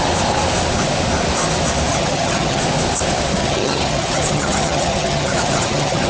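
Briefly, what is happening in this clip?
Mechanical pencil scratching on drawing paper in short sketching strokes, faint.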